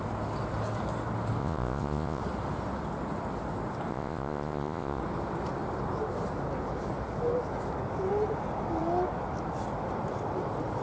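Steady outdoor background noise, with a few short pitched calls in the last few seconds.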